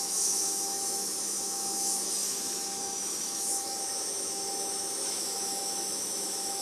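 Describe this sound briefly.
Air blower hissing steadily as it dries a freshly sprayed water-based basecoat ahead of clear coat, the hiss shifting slightly in pitch now and then, over a steady low hum.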